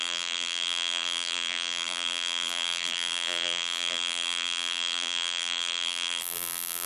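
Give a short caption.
Kitchen tap running steadily into a stainless steel sink and colander while tomatoes are rinsed by hand under the stream, a steady high tone over the rush of water.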